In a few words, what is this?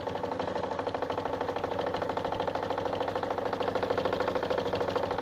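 sewing machine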